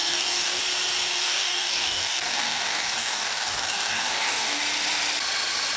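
Small brass wire-wheel brush spinning on a power tool and scrubbing rust off the knurled adjusting nut of an old pipe wrench held in a vice. It makes a steady scratchy hiss over a motor hum that drops in pitch about two seconds in as the brush bites harder, then picks up again a couple of seconds later.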